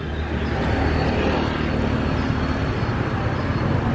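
Street traffic noise: a motor vehicle engine running steadily close by, over the general rumble of the road.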